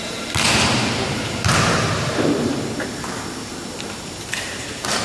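A volleyball struck by players' hands and arms during a rally: four sharp hits, the first two loudest, each ringing on in the echo of a large indoor hall.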